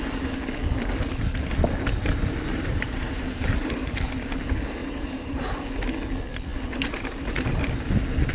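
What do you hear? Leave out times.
Mountain bike rolling fast down a packed-dirt trail: steady tyre and wind noise with a heavy low rumble on the microphone, broken by scattered sharp rattles and knocks from the bike over bumps.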